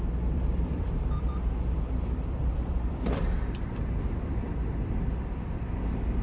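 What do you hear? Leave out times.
Steady engine and road noise of a 1-ton truck driving at expressway speed, heard inside the cab, with a few short knocks from the road.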